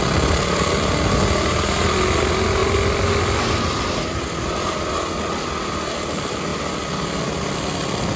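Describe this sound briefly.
Mini bike's small four-stroke engine running hard under way, its pitch rising and falling as the throttle opens and eases, with a strong rush of wind across the microphone.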